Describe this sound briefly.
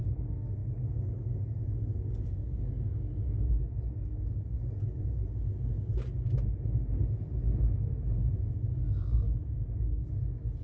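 Steady low rumble of a passenger train running at speed, heard from inside the coach: wheels on rails and the motion of the carriage.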